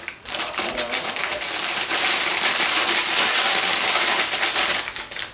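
Thin plastic bag crinkling as it is shaken and squeezed to empty a powdery mix into a glass baking dish: a dense, rapid crackle lasting about five seconds.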